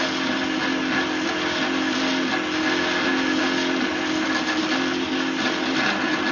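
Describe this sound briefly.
A home-built 3D printer printing.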